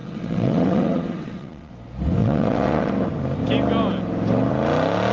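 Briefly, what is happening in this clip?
Dodge Charger 392's 6.4-litre HEMI V8 revved hard in repeated rising and falling swells against the held brake during a burnout, spinning the rear tyres into smoke.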